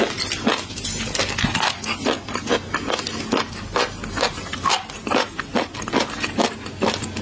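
Close-miked wet chewing and mouth clicks of someone eating raw shrimp, with an even rhythm of about two clicks a second.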